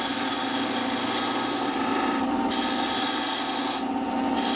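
Wood lathe running with a half-inch bowl gouge cutting into the spinning spindle blank: a steady motor hum under a hissing shaving sound that drops out briefly twice, about two and a half seconds in and again about four seconds in.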